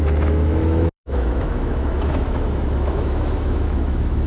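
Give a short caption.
Motorcycle engines running as a group of riders pulls away and rides off. The camera bike's engine revs up through the gears several times with rising pitch.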